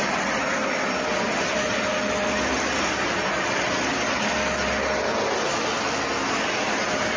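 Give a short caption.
Dyson Ball Animal 2 upright vacuum cleaner running steadily while pushed across a wood floor: a constant rushing noise with a faint steady tone, swelling slightly as it moves back and forth.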